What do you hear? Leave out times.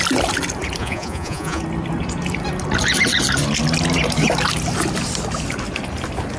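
Swans and cygnets dabbling for seeds in shallow water, their bills sifting and slurping with small irregular splashes and drips.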